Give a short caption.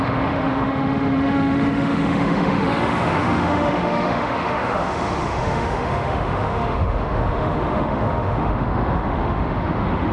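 Road traffic going round a roundabout: cars and diesel articulated lorries, engines running with continuous tyre and road noise.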